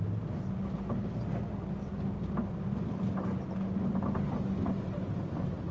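Safari truck driving: a steady low engine hum with scattered short knocks and rattles from the vehicle.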